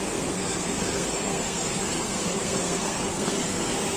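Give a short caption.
Continuous induction bright annealing machine for stainless steel flexible hose running: a steady mechanical noise with a high hiss over a low hum, its tone shifting slightly a few times.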